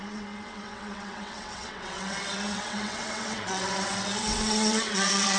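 Motocross bike engine running as the bike rides past along the street, growing louder to a peak about four and a half seconds in, then easing off slightly.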